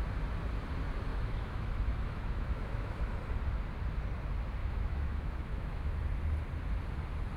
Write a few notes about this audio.
Environmental sounds, The house has been demolished, Now become a temporary park, The future will be built into the building, Motorcycle sound, Traffic Sound, Binaural recordings, Zoom H4n+ Soundman OKM II